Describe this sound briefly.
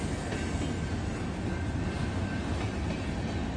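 Grade-crossing bell ringing.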